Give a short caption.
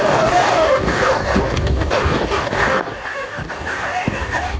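RGT EX86100 V2 RC crawler's electric motor and gearbox whining, the pitch rising and falling with the throttle as it crawls over loose rocks.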